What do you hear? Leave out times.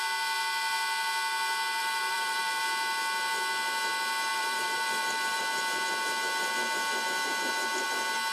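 Old Karger metal lathe running while a cutting tool turns a point on a centre held in the chuck.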